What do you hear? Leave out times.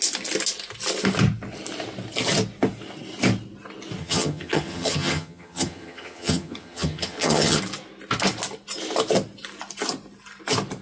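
Hands kneading, squeezing and pressing a large mass of glossy slime: a dense run of irregular sticky pops, clicks and squelches.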